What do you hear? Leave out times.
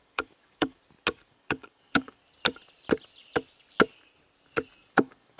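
Axe paring down a split sweet chestnut board.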